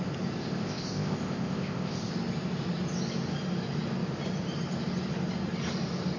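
Outdoor ambience: a steady low hum with short, faint high chirps every second or two.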